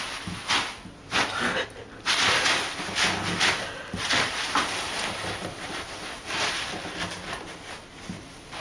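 A tub full of small white balls rustling and shifting in irregular bursts as a cat moves and burrows through them.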